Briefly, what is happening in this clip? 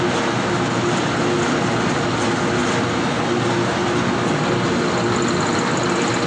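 Cottonseed oil mill machinery running steadily: a continuous mechanical noise with a steady hum.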